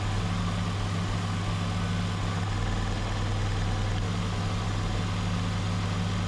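Four-cylinder car engine idling steadily with a cylinder misfire, faint ticking with each misfire as the spark jumps from a bad, high-resistance spark plug wire.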